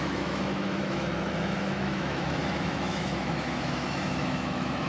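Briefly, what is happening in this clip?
A New Holland CR combine harvester's diesel engine running as the machine drives past and on down the road, a steady drone with slight shifts in pitch over a mechanical rattle.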